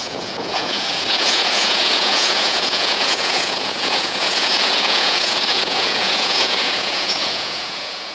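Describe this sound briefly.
Tobu 100 series Spacia limited-express electric train passing a station at speed.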